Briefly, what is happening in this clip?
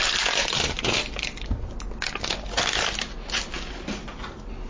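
Clear plastic wrapper crinkling as it is pulled off and crumpled from a popcorn-shaped blind box.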